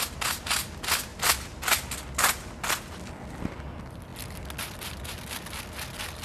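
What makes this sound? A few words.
hair brush strokes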